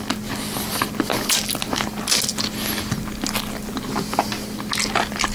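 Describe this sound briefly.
Close-miked mukbang-style chewing and lip-smacking on oven-roasted chicken, with short sharp clicks and smacks scattered through.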